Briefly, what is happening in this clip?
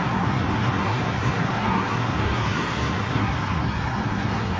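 Cat D6K2 bulldozer working: its diesel engine runs steadily under several whining tones that slowly rise and fall in pitch.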